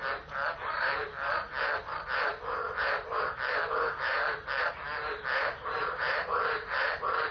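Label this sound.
frog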